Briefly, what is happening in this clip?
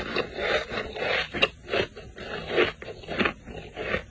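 Ice being bitten and chewed close up.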